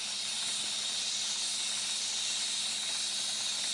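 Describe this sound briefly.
Hanfa HFW200L crawler water well drilling rig drilling into hard rock.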